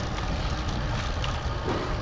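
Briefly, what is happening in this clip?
Wind buffeting the microphone while riding a bicycle at speed: a loud, steady low rumble with no break.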